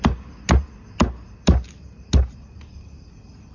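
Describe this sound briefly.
Cleaver chopping galangal on a thick round wooden chopping block.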